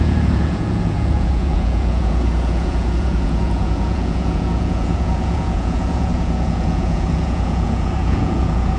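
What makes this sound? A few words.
boat engine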